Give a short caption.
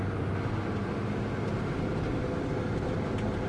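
Engine of a six-wheel propane bobtail tanker truck running steadily in third gear at crawling speed on a gravel road, heard from inside the cab. Scattered sharp clicks and rattles sound over it.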